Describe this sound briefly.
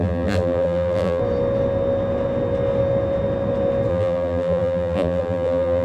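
Running noise inside the driver's cab of an ÖBB Taurus (Siemens ES64U2) electric locomotive at speed: a steady rumble with a steady whine over it and several sharp clicks scattered through.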